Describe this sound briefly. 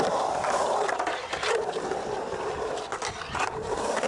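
Skateboard wheels rolling and carving on a concrete bowl, a steady rushing roll broken by frequent sharp clacks of the board.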